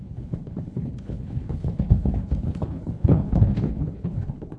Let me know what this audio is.
A group of people starting to run.